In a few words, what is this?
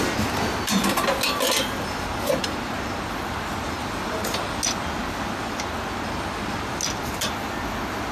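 air fryer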